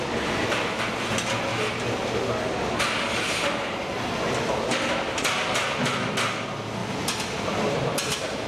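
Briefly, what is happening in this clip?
Food-factory production floor noise: a steady machine hum with frequent knocks and clatter of plastic trays and metal racks being handled.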